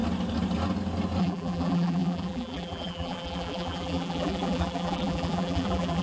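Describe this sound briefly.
Supercharged 502 cubic-inch big-block V8 of a 1970 Corvette C3 running loud, revved in several rising and falling sweeps.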